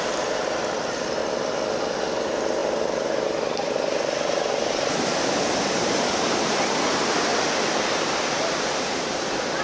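Steady wash of sea surf breaking on a sandy beach, with a murmur of voices from the crowd on the sand.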